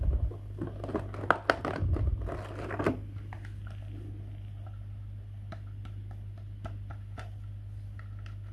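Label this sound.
plastic packaging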